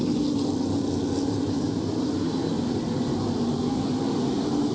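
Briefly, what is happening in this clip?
A field of Modified race cars running together at a steady, moderate pace, their engines making a continuous drone without hard revving, as the cars circle in single file under caution.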